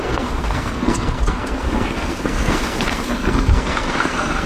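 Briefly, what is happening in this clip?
Mountain bike ridden over a rough dirt trail.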